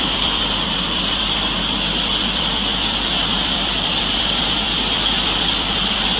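Flash-flood water rushing through a street, carrying mud and debris: a steady, unbroken rushing noise with a strong hiss.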